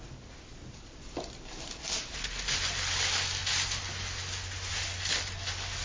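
Baking parchment paper rustling and crinkling as it is unrolled across a wooden table and smoothed flat by hand, with a few sharp crackles. A low steady hum comes in about two and a half seconds in.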